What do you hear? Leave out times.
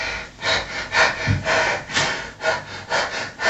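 A man breathing hard with exertion through a set of one-arm dumbbell rows.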